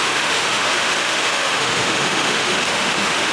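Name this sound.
rain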